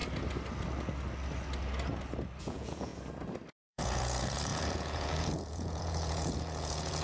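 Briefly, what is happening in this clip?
Farm-stock tractor engines at a tractor pull. First a John Deere runs hard with a fast, even pulsing beat while pulling the weight-transfer sled.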